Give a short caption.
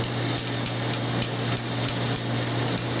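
Vibratory feeder humming steadily while white wheat kernels rattle along its tray and drop down the chute, a continuous patter of small clicks.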